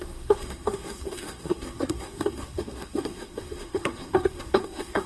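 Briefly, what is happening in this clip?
Screwdriver driving a screw into the plastic motor housing of a Dyson DC08 vacuum cleaner: a run of small irregular clicks and scrapes as the screw is turned.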